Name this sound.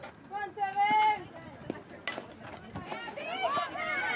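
softball bat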